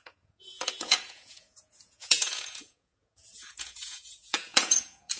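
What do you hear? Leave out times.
Plastic parts of a Microsoft optical mouse clicking and clattering as it is taken apart by hand: the shell is separated from the circuit board and set down on a table.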